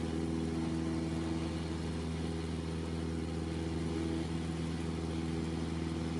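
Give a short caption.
Cessna 172's engine and propeller droning steadily, heard from inside the cabin.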